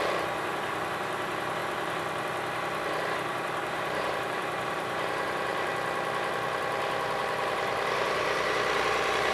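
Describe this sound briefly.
Volvo B12B coach's DH12E 12-litre six-cylinder diesel idling steadily.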